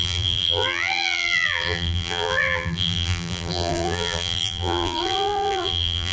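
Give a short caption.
Domestic cat yowling.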